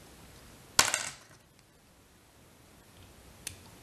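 A small metal hand tool, likely the whip-finish tool, set down on a hard surface with a sharp clack and a short clatter about a second in. A faint click follows near the end.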